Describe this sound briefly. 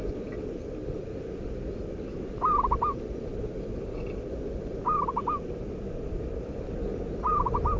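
Zebra dove (perkutut) cooing.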